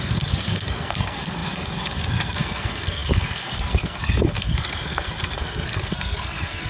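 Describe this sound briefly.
Plastic wheels of a toddler's ride-on toy motorbike rolling over rough asphalt, a low rumble with scattered clicks and knocks, along with footsteps walking beside it.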